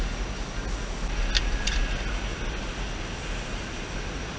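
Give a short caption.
Cloth rag rubbing and wiping over the suspension parts inside a car's front wheel arch, over a steady low rumble.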